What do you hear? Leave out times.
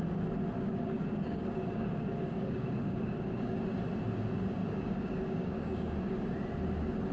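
New Busan Metro Line 1 subway train running, heard from inside the car: a steady rumble of wheels on the track with several steady whining tones from the train's drive equipment.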